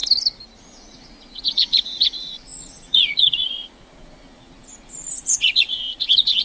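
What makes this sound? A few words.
songbird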